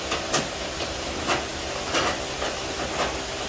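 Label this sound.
hand tools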